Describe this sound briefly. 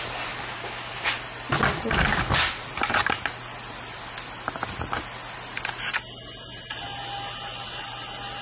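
Sharp cracks and clicks of a CZ 455 .22 LR bolt-action rifle being handled and fired.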